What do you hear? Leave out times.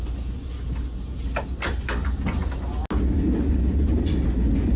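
Passenger train noise.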